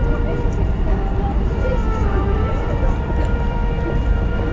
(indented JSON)
{
  "title": "Manchester City Centre - Manchester Buskers",
  "date": "2009-10-12 16:00:00",
  "description": "Perhaps the most annoying buskers in the world!",
  "latitude": "53.48",
  "longitude": "-2.24",
  "altitude": "52",
  "timezone": "Europe/London"
}